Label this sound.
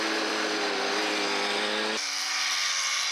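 engine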